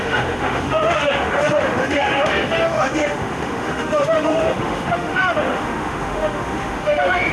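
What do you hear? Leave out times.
Several voices shouting short calls across a football pitch during play, overlapping and unintelligible, over a steady outdoor background noise.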